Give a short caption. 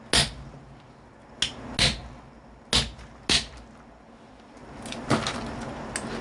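Sharp tool strikes on the parts of an old monitor being broken apart for its copper.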